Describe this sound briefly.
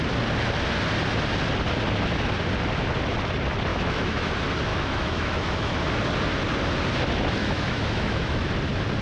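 Loud wind noise on the microphone over the road noise of a vehicle travelling at highway speed, swelling and easing in long gusts.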